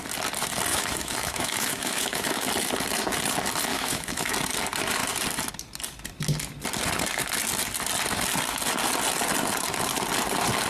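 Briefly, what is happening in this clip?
Plastic wrap and a white mailer envelope crinkling and rustling as they are handled, slit and torn open.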